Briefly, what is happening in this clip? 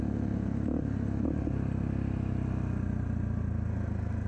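Off-road vehicle engine running continuously as it is ridden, its pitch stepping up and down with the throttle.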